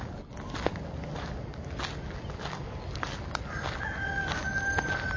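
Footsteps on a gravel path, with a rooster crowing once: a long, steady call starting about three and a half seconds in.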